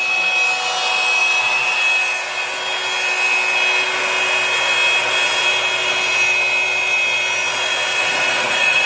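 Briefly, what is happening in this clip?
Ridgid wood router mounted on a Maslow CNC sled running at speed while its bit cuts a curved groove through a plywood sheet: a steady high motor whine over the rushing noise of the cut.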